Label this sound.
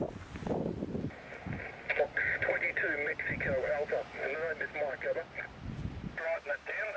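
radio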